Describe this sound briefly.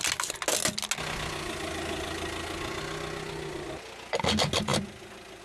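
Car tyre rolling over and crushing brittle objects.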